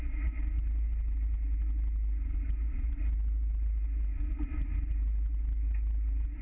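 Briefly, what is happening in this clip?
Steady rumble of wind on the microphone and water rushing along the hull of a catamaran under sail.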